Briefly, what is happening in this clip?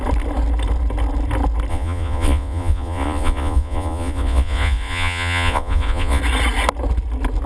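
Wind buffeting a helmet-mounted camera's microphone, with the rattle and knocks of a cyclocross bike riding over bumpy grass and dirt.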